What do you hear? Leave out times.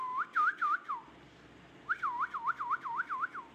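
Indian ringneck parakeet whistling: three runs of quick up-and-down swooping whistles.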